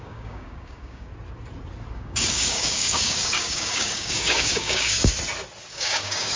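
Loud hissing spray over the engine bay while it is being cleaned. It starts suddenly about two seconds in and breaks off briefly twice near the end.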